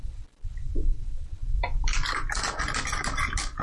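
Foil wrapper of a Topps Chrome baseball card pack crinkling and tearing as it is opened by hand. The crackling starts about two seconds in as a quick, dense run of small sharp crackles.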